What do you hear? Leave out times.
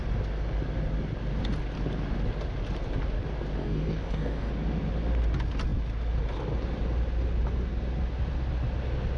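Four-wheel-drive vehicle driving slowly up a rough snowy trail: steady low engine and drivetrain rumble with road noise, heard from a hood-mounted camera.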